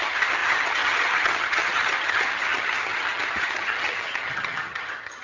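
Audience applauding at the close of a talk: a steady spread of many hands clapping that cuts off suddenly near the end.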